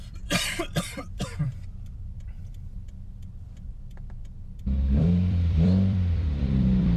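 Subaru WRX's turbocharged flat-four engine heard from inside the cabin, running low and steady, then revving up sharply about four and a half seconds in, its pitch rising and falling several times as the car accelerates. A few short bursts of a person's voice come near the start.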